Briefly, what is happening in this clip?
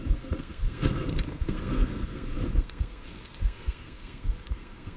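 Handling noise of a cast and retrieve with a spinning rod and reel in an aluminum jon boat.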